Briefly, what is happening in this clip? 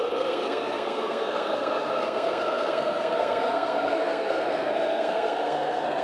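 G-scale model diesel shunting locomotive running along garden railway track.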